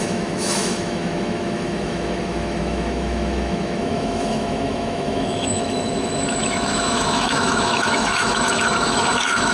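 Steady low machine hum. About five and a half seconds in, a high whine starts and water begins churning and splashing, growing louder, as the bottom-entering rotor-stator homogenizer of a VMI Trilab 50-liter vacuum mixer spins in a water charge.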